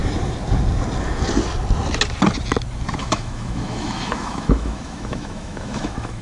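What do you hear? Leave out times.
Skateboard rolling on concrete.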